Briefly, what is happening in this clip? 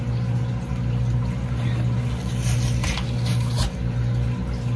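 Paper towel being pressed and rubbed over wet raw pork ribs to pat them dry: soft, intermittent rustling and damp squishing, over a steady low hum.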